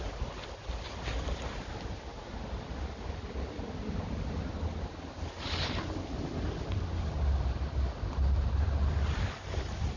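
Wind buffeting the microphone outdoors: a low rumble that swells near the end, with a brief rustle about five and a half seconds in.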